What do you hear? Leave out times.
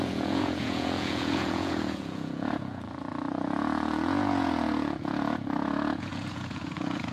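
Off-road motorcycle engine running while riding, its pitch rising and falling with the throttle, with a few sharp knocks and clatter along the way.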